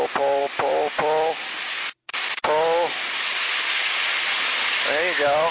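Wordless vocal exclamations over an aircraft intercom: four short sounds at a steady pitch, then two drawn-out rising-and-falling ones. A steady hiss of cockpit noise runs underneath, and the intercom cuts out for a moment about two seconds in.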